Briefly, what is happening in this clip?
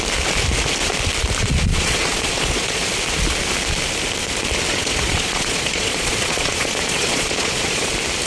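Steady rain falling, an even hiss with many fine drop ticks.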